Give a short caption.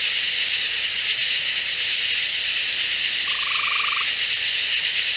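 Summer-night chorus of insects and frogs: a dense, steady, high-pitched insect drone.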